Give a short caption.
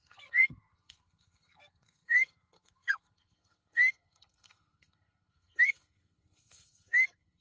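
Grey francolin (teetar) calling.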